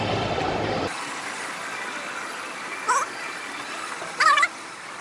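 Steady background noise of a shopping mall heard from a moving escalator. Two short distant voice calls come through, one around the middle and one near the end.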